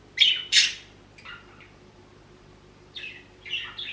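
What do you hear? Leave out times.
Small pet parrot squawking and chirping.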